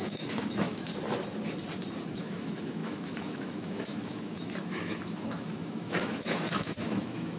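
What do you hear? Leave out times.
Boston Terrier scratching and digging at a fabric couch cushion with its paws, fluffing its bed.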